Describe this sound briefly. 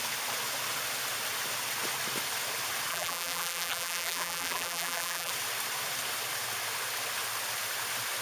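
Small waterfall and rocky creek: a steady rush of falling and running water.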